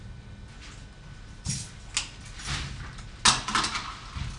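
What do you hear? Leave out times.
Metal parts of an Edison phonograph's reproducer mechanism clicking and clinking a few times.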